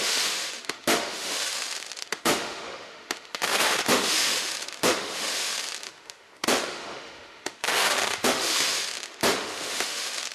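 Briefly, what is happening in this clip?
Russkaya Pirotekhnika PC7077 'УПС' 19-shot, 1.1-inch consumer fireworks cake firing.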